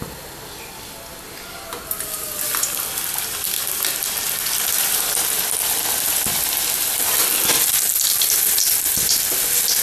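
Aloo gobi paratha frying in hot oil in a kadhai: sizzling with sharp crackles starts about one and a half seconds in and grows louder.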